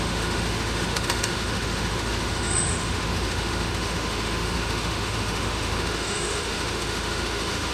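Railway level crossing's audible warning alarm sounding quietly in night mode, a steady two-tone sound over a low background hum, with a couple of faint clicks about a second in.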